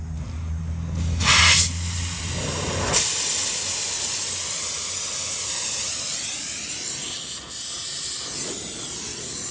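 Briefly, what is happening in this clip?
Oxy-acetylene torch flame hissing steadily while it heats a copper refrigerant line joint for brazing.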